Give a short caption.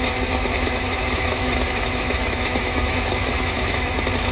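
Magic Bullet personal blender running steadily with its cup held pressed down on the motor base, blending fruit into a shake.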